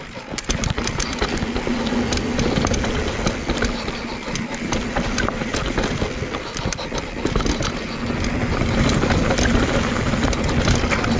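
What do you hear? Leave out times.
Cube Stereo 170 full-suspension mountain bike riding fast down a rooty dirt trail: tyres rolling and scrubbing on dirt, with constant rattles and knocks from the bike over roots and bumps. The noise rises and falls with speed, easing for a moment a few times.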